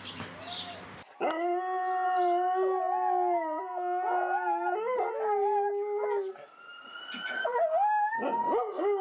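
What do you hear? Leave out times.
A dog howling in long held notes, a siren-like 'ambulance' howl.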